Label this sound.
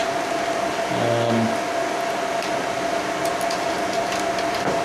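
cordless drill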